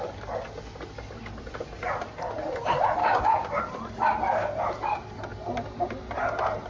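Backyard chickens calling in several irregular bursts, the loudest a little after two and a half seconds in.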